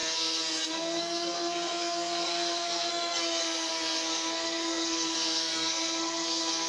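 Benchtop thickness planer running steadily: a constant motor whine over the rush of air through its dust extraction.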